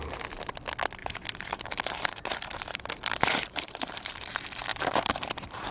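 Small metallic foil wrapper crinkling as fingers pick and peel it open, a dense run of small crackles.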